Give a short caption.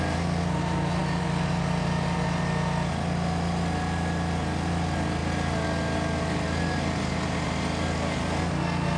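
Barreto 30SG hydraulic stump grinder running hard as its cutter wheel grinds into a large stump, the engine note dipping and shifting a few times where the wheel bogs in a full cut from too big a bite.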